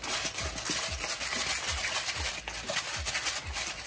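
Hand pepper mill grinding black peppercorns over a pan: a steady rasping crunch that pulses about three times a second with the twisting strokes.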